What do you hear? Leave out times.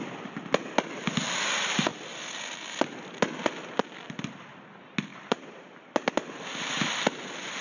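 Aerial fireworks bursting in rapid, irregular bangs and pops, one after another.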